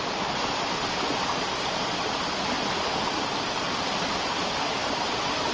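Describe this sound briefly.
Waterfall: a steady, full rush of falling water.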